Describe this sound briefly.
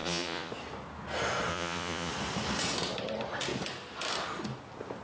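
Hands rubbing and pressing into a bare back during deep-tissue massage, with irregular rustling throughout. Short murmured vocal sounds break in.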